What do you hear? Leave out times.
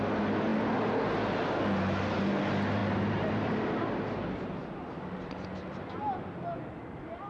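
A motor vehicle's engine running close by in street traffic.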